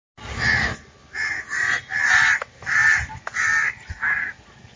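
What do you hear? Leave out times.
Crows cawing, faint.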